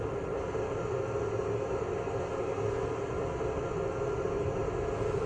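Class 47 DCC sound decoder playing the Sulzer 12LDA28 diesel at idle with its radiator cooling fan running, a steady whirring hum through the model's speaker.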